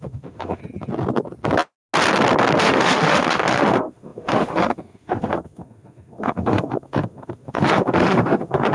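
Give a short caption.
Wind buffeting the microphone in irregular gusts.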